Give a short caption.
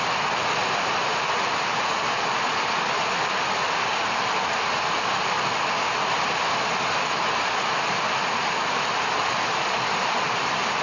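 Steady rush of flowing stream water.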